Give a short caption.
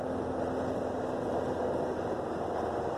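City bus's diesel engine running steadily as the bus drives along, heard from inside the bus together with constant road noise.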